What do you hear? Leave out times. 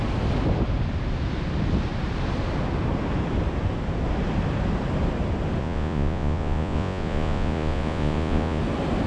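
Sea surf breaking on a pebble beach and against concrete tetrapod breakwater blocks: a continuous deep wash of water, its hiss swelling each time a wave breaks into foam.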